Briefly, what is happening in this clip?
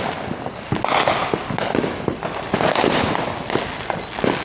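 Fireworks going off.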